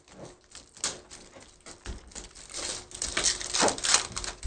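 Trading cards handled briefly, then a foil card-pack wrapper crinkling and tearing as it is ripped open, getting louder in the second half and ending with a soft thump.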